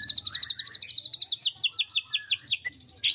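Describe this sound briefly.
White-rumped shama (murai batu) singing continuously: fast runs of short rattling notes alternating with warbled whistled phrases.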